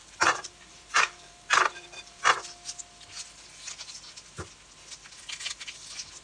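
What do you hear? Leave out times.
Loquats being cut and pitted by gloved hands with a knife: quiet wet handling and rustling, broken by a few sharp clinks against the bowls.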